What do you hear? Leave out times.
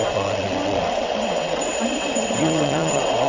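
Ambient meditation soundscape of scattered high, twinkling chime-like tones over a steady high hum, with a low, wavering layer underneath.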